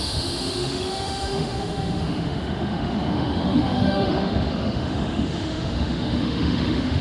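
Double-deck electric suburban train moving close past the platform: a steady rumble of wheels on the rails, with a faint electric motor whine that rises slowly in pitch as it gathers speed.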